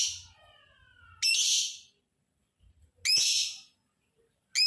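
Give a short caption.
Lovebird calling.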